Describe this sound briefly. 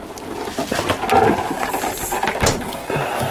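Solid maple drop-leaf table being turned upside down by hand onto a padded bench: a few scattered wooden knocks and bumps, some with a short creak.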